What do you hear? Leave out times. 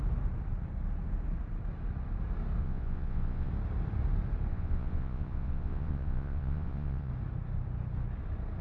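KTM Duke 690 single-cylinder motorcycle engine running on the move, mixed with wind rush on the rider's mic. The engine note shifts as the bike rides along.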